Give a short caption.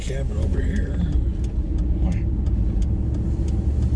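Road noise inside a moving vehicle's cabin: a steady low rumble of engine and tyres while driving.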